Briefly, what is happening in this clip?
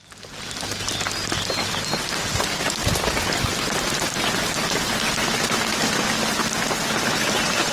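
Rain falling on puddles and wet ground: a steady patter dense with individual drops ticking.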